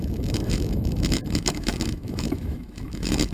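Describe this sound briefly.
Mountain bike riding down a dirt singletrack: tyres rolling over dirt and roots, the bike and camera rattling with many small knocks over bumps, and wind buffeting the microphone.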